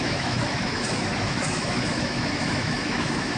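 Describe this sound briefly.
Chicken feet processing machine running: a steady, loud mechanical din of motors and a wire-mesh belt conveyor, with the hiss of water from spray bars over the feet.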